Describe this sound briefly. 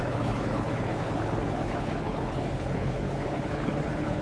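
Off-road 4x4 engine running steadily at low revs.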